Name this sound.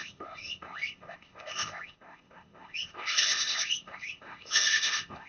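goat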